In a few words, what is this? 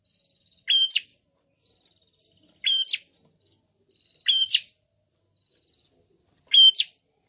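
songbird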